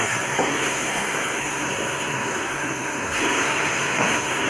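Spinach, mushrooms and garlic sizzling in butter in a frying pan, a steady hiss, while a wooden spatula stirs them with a few light scrapes and taps against the pan. The sound cuts out just before the end.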